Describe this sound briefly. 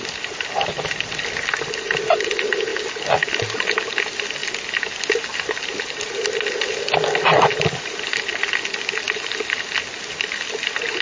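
Underwater ambience over a coral reef, heard through a submerged camera: a steady crackle of countless faint clicks.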